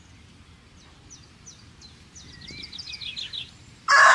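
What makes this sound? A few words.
rooster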